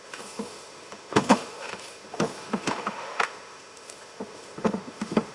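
Plastic rice paddle stirring freshly cooked rice with beans and corn in an electric rice cooker's inner pot: a scatter of short, irregular clicks and scrapes as the paddle knocks against the pot.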